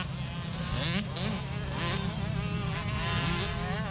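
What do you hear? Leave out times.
Dirt bike engines revving, their pitch climbing and dropping again and again with the throttle, over a steadier low engine drone.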